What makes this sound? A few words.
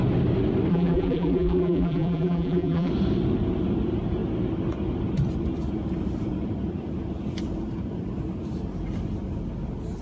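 car wash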